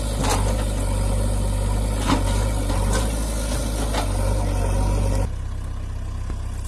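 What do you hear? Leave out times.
JCB 3DX backhoe loader's diesel engine running steadily while the backhoe arm works, with scattered knocks and clatter.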